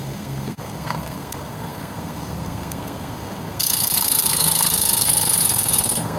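A squirrel's loud, rapid, rattling chatter, starting abruptly about three and a half seconds in and lasting about two and a half seconds. A couple of faint ticks come before it.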